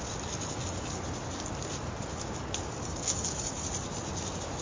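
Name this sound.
deer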